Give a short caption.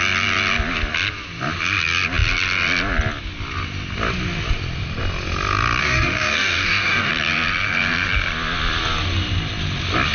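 Motocross bike engine revving hard, rising and falling again and again through gear changes as the bike is ridden round a dirt track, heard from a helmet-mounted camera with wind buffeting the microphone.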